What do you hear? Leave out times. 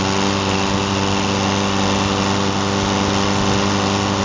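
Rasant Kombitrak two-axle mountain mower's engine running as the machine drives.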